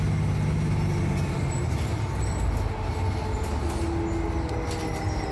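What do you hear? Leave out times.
Cabin sound of a 2016 New Flyer XDE60 articulated diesel-electric hybrid bus with BAE hybrid drive under way.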